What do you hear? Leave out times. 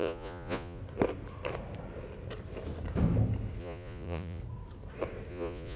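Close-miked chewing and biting of herring.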